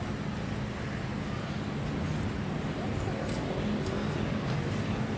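Steady low rumble of idling motor-vehicle engines.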